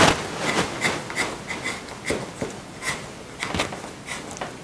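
Electrical cord being pulled through a hole in a plastic lamp base by hand: a sharp click about a quarter second in, then a run of short rubbing and scraping sounds as the cord slides through.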